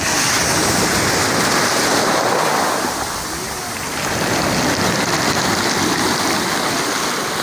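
Small sea waves washing up a pebble beach and draining back, in two surges about four seconds apart.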